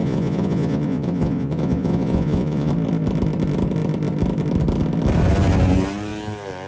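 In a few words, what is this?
motorcycle engine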